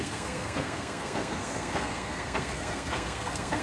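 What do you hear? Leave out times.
Steady rumble and rattle of an airport moving walkway running, heard close by within the general din of a busy concourse.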